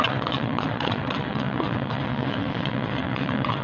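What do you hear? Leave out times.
Soft scattered clicks and taps of a spoon scraping melted margarine out of a plastic cup into a bowl of cake batter, over a steady low background hiss.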